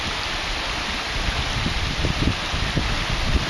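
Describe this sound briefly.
Shallow river running over stones.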